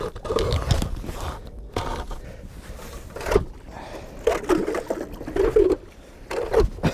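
Hand ice auger being cranked through thick lake ice, its blades scraping and grinding in uneven strokes.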